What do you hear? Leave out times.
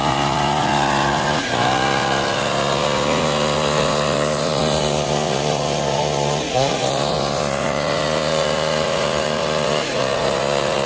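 Ogawa two-stroke chainsaw running at high revs while ripping a log lengthwise.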